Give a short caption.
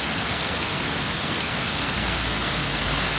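Steady rain falling and pattering on surfaces, an even hiss.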